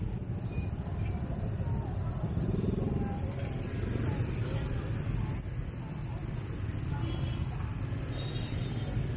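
Jammed motor-scooter traffic crawling along: many small scooter engines running together in a steady low rumble, with a brief louder engine or horn note about two and a half seconds in.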